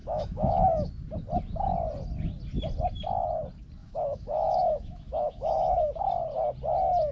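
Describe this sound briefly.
Spotted dove cooing over and over, a long run of short low coos broken by brief pauses, over a steady low rumble; small birds chirp faintly behind.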